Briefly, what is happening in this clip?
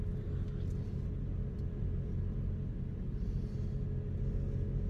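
Steady low engine drone with an even hum, heard from inside a car's cabin. It does not change in pitch or level.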